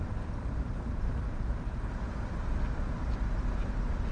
Hafenviertel, Linz, Österreich - bahnübergang
bahnübergang, haben linz